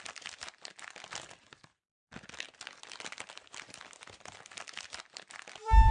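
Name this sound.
chip bag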